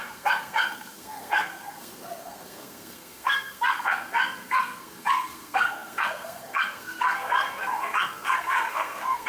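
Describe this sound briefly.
Four-month-old Belgian Malinois pup barking over and over, single barks alternating with quick runs of rapid barks.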